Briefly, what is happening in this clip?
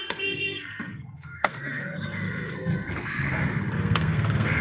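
A large knife cutting into a big trevally (paarai) on a wooden chopping block, with three sharp knocks of the blade, over a steady background hubbub.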